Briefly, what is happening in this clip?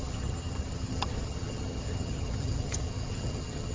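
Steady low hum with an even hiss over it, unchanging throughout.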